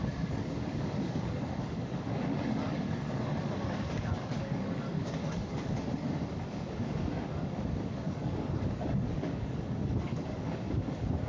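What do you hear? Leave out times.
Train running: a steady loud rumble with the clatter of its wheels on the rails.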